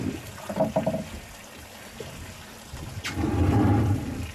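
Rushing water and wind noise on an open boat at sea, with low rumbling surges about half a second in and again from about three seconds in.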